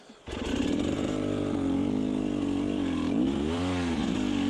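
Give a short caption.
KTM 300 XC-W's 300 cc two-stroke single revving in repeated bursts on a steep, rocky climb, the pitch rising and falling with the throttle.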